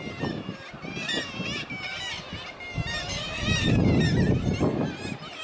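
Black-legged kittiwakes calling at their cliff nesting colony: many overlapping, wavering calls start about half a second in and go on. A low rumble swells in the second half.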